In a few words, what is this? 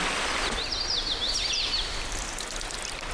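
stream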